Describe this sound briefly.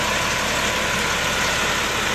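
Diesel engine of a 2005 Ford F-650 dump truck idling steadily.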